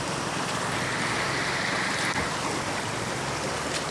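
Shallow floodwater running and sloshing steadily, with a brief swell of splashing near the middle.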